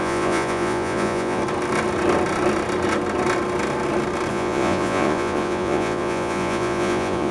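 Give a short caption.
Wellsaw Model 8 horizontal band saw, driven by a 1 hp three-phase Westinghouse motor, running steadily with its blade cutting through a wooden block.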